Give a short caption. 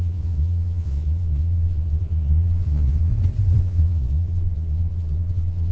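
Steady low rumble of a car driving, heard from inside the cabin: road and engine noise.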